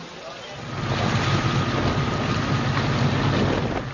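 Twin Yamaha 225 four-stroke outboards running with the boat underway, a steady low hum under wind on the microphone and water noise, which gets much louder about a second in.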